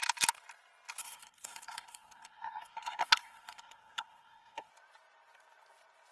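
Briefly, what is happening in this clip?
Bar clamps, a steel square and pine strips being handled on a workbench: scattered clicks, taps and light knocks.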